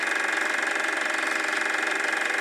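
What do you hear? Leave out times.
Super 8 film projector running: a steady mechanical whir from its motor and film transport, with a high hum held at one pitch.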